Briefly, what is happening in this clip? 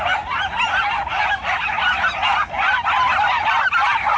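A large pack of Shetland sheepdogs barking nonstop, many high-pitched barks overlapping into one continuous din.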